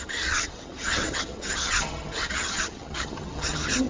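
Marker pen writing on flip-chart paper: a run of short strokes, several a second.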